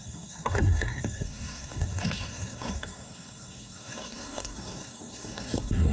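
Footsteps through dry fallen leaves and twigs: scattered light crunches and clicks, the sharpest about two seconds in.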